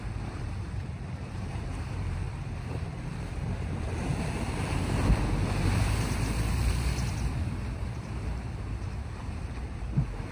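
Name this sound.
ocean waves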